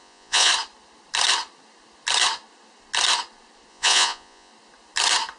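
Minolta Maxxum 700si film SLR firing its mirror and shutter six times, roughly one shot a second, each a short, sharp mechanical clack.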